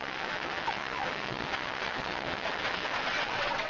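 Loud, steady rushing noise on a bus's onboard surveillance camera microphone, with no clear pitch or rhythm.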